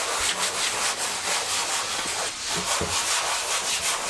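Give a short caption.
Hand sanding of an RV's interior wall panel with a sanding block, in quick back-and-forth rasping strokes.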